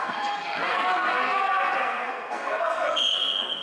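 Voices of players and spectators in a sports hall, then, about three seconds in, a floorball referee's whistle blown in one long steady high blast that carries on past the end.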